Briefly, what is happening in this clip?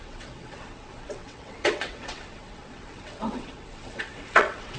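Scattered knocks and light rustles of plastic bottles and cardboard boxes being handled.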